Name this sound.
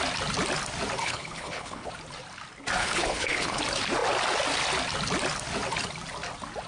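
oar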